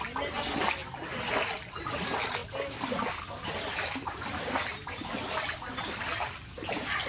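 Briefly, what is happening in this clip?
Footsteps wading through floodwater: a steady run of splashes and sloshing as the legs push through the water.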